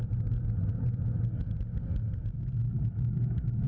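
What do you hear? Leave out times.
Wind buffeting the microphone of a camera riding on a road bicycle at speed, as a loud steady low rumble mixed with tyre noise on the road. A few sharp clicks or knocks come through now and then.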